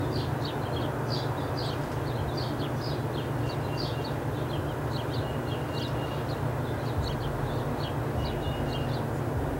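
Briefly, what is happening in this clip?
Small birds chirping in the background, many short high chirps throughout, over a steady low hum.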